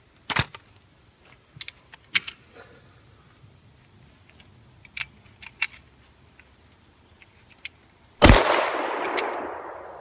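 A single pistol shot from a handheld semi-automatic pistol, about eight seconds in, its echo dying away over about a second and a half. A few faint clicks come before it.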